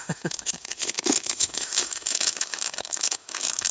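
Plastic packaging crinkling and rustling as it is handled: a rapid run of small crackles, with a few short squeaks in the first half second.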